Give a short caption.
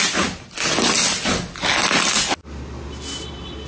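Hands squeezing and kneading slime.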